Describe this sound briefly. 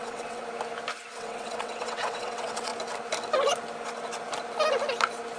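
Light clicks, taps and rubbing of a rubber multi-rib drive belt being handled and threaded over engine pulleys by gloved hands, with a few short squeaks, over a steady background hum.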